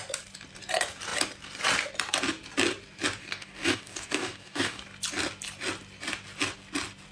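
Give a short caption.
Hard clear ice being bitten and chewed close to the microphone.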